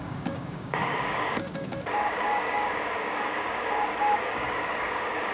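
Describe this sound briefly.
Morse code on a WWII German Torn.Fu.b1 field radio: a few short keyed tones with sharp clicks at their starts and ends.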